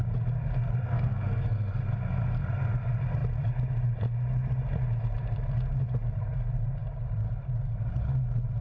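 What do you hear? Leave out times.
Arctic Cat Wildcat Sport side-by-side's engine running with a steady low drone while driving, with frequent rattles and knocks as the machine bounces over rutted dirt trail.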